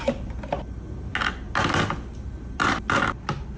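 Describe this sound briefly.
Plastic drawer organizer bins and kitchen utensils being set into a drawer: irregular clacks and rattles of plastic and metal tools knocking against the plastic bins, with a few longer clattering stretches.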